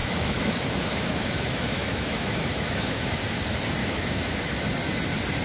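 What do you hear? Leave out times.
Waterfall: falling water making a steady, unbroken rushing noise.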